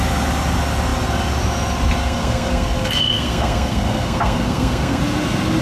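Electric commuter train standing at a station platform over a steady low rumble: a sharp clunk with a short high beep about three seconds in, then a faint whine rising in pitch as the train starts to move off.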